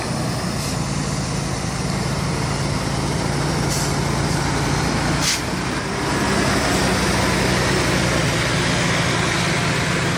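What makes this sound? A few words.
truck engine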